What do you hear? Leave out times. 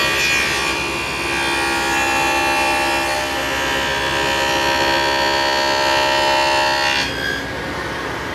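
SawStop table saw with a dado stack cutting a rabbet along the edge of a plywood bookcase side panel.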